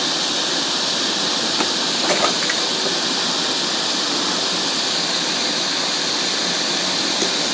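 Homemade hot air gun's 24 V blower fan running, a steady hiss of air blowing through the nozzle. A few light clicks about two seconds in and once near the end.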